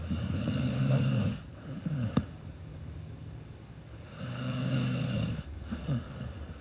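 Pit bull snoring: two long snores about four seconds apart, each followed by a few short breaths, with a sharp click about two and a half seconds in.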